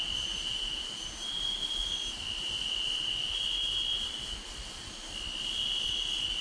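Crickets trilling at night: a steady high chirring that runs in long stretches with short breaks, over a steady background hiss.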